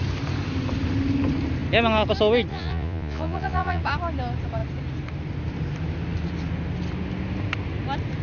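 Road traffic: cars passing close by, a steady low engine and tyre rumble.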